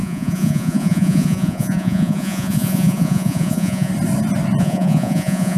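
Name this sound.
rumble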